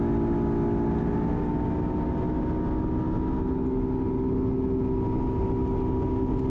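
Boat's outboard motor running at steady cruising speed across the water, a loud, even engine drone with a constant pitch.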